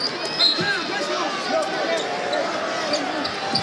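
Basketball being dribbled on a hardwood arena court over steady crowd noise during live play.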